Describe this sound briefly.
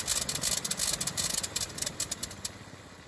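Freshly overhauled 120 hp Le Rhône nine-cylinder rotary engine of a Fokker Dr.I triplane running on its first run, a fast, even, rattling stream of firing pulses.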